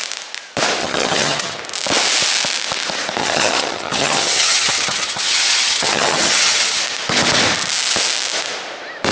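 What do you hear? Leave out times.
Aerial fireworks going off: about four shrill whistles, each falling in pitch, with sharp bangs between them.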